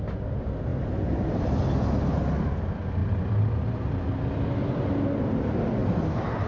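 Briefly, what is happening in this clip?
Heavy lorries driving past in a convoy, their engines and tyres giving a steady rumble.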